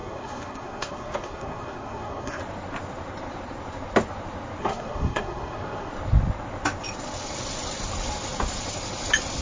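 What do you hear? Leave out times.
Scattered light clicks, taps and a few dull thumps of hands handling a plastic air cooler's louvre shutter.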